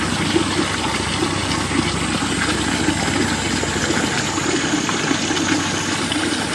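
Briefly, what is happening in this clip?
A steady, unbroken rush of flowing water, like a nearby stream.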